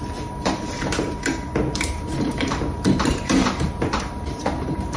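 Light clicks and knocks of a metal door handleset being fitted and handled against the door. The sharpest click comes about three seconds in.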